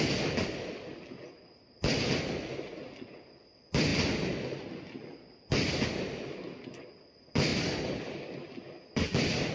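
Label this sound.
fireworks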